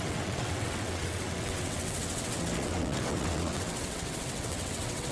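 Sand-washing plant running: a steady rush of water with a low machinery hum underneath.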